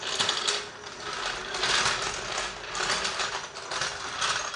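Low-profile floor jack being rolled across a concrete floor, a steady rattling clatter from its wheels and frame that stops near the end.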